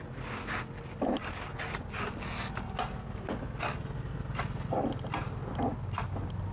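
Long-handled hoe chopping and scraping through weeds and soil in irregular strokes, with one heavier thud about a second in.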